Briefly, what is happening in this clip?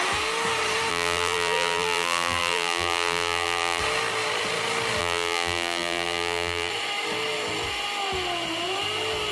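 Corded electric drill boring a 10 mm hole into a wall, the motor running under load with its whine rising and dipping as the pressure on the bit changes.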